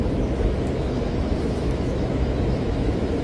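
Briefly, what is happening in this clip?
Steady rush of a river flowing over stones.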